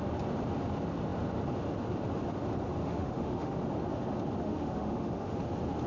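Steady road and wind noise inside the cabin of an Audi Q7 55 TFSI e travelling at motorway speed, a low, even rumble with no distinct engine note.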